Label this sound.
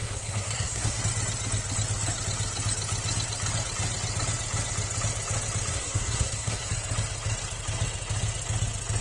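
motorcycle engine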